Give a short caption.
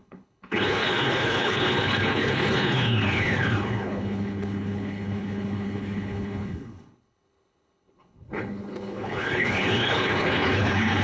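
Taurus Mycook 1.6 kitchen robot's blade motor whirring in separate runs.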